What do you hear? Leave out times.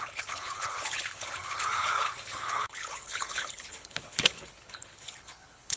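Hands sloshing and splashing water in a large aluminium basin while washing raw meat, with scattered splashes and drips throughout.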